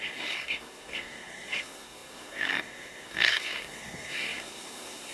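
Frogs croaking at a pond: short raspy calls repeat every half second to a second, with a thin, steady high tone running between them.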